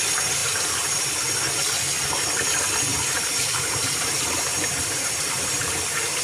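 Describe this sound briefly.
Kitchen tap running steadily into a bowl of rice in a stainless steel sink, with the water stirred by a hand rubbing and swishing the rice to wash it.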